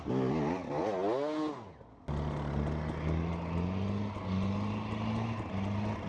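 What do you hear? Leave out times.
Enduro dirt bike engine revving up and down in quick throttle blips.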